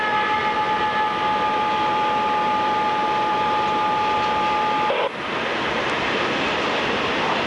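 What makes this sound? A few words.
train horn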